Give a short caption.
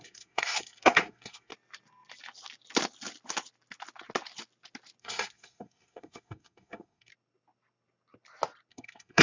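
Cellophane shrink-wrap crackling and tearing and cardboard being handled as a sealed box of hockey cards is opened, in irregular crinkles and rustles with several sharp clicks and knocks.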